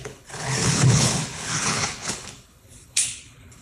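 Box cutter slicing along the packing-tape seam of a cardboard box, a scratchy tearing run of about two seconds, followed by a single short sharp sound of the box being handled near the end.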